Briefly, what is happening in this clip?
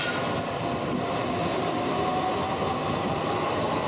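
Electric trams on street track: a low-floor tram runs in alongside the platform close by, with loud wheel-on-rail rumble and a steady high whine.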